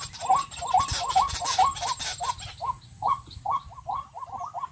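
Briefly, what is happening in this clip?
Recorded white-breasted waterhen calls played as a lure through a bird-caller speaker.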